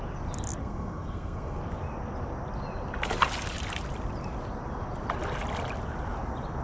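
Steady wash of wind and water around a kayak, with two short splashes about three and five seconds in as a hooked fish thrashes at the surface.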